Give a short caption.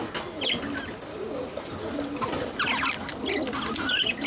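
Several budgerigars chattering and warbling, with many quick high chirps over a lower burbling warble.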